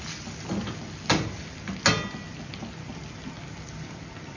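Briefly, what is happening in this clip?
Pork belly and whole garlic cloves sizzling in their own rendered fat in a steel wok, with a metal ladle repeatedly clanking and scraping against the pan as the meat is stirred.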